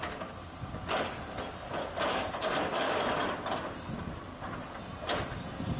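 Komatsu tracked excavator's bucket breaking and dragging concrete demolition debris: a run of crashes and scraping, loudest about three seconds in, and a single sharp knock near the end, over the steady running of the diesel engine.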